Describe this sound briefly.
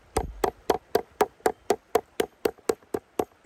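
Metal meat-tenderizing mallet beating a thin slice of raw pork on a wooden cutting board.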